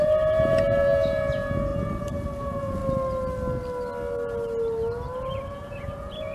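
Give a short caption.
Federal Signal Thunderbolt 1000 and Model 2001 tornado sirens sounding together in a test.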